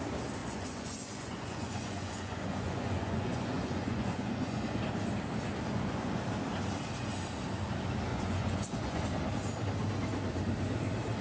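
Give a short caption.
Double-stack intermodal container train's well cars rolling past: a steady rumble and clatter of steel wheels on the rail, with high-pitched wheel squeal coming and going as the train rounds the curve.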